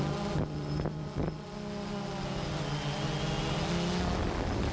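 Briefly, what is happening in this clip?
DJI Phantom 2 quadcopter's motors and propellers humming in flight, with wind noise on the microphone.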